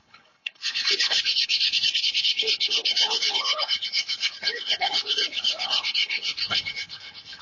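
A large metal wok being scrubbed by hand in shallow water and wet sand. The scrape is fast and even, starting about half a second in and easing off near the end.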